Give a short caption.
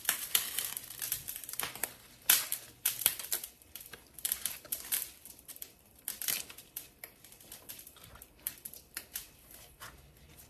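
Knife cutting through rolled-up sweet potato leaves and stems.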